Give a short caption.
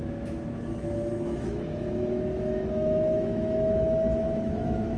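Mitsubishi GTO-VVVF inverter of a Keikyu 600 series train heard from inside the car: a steady low whine.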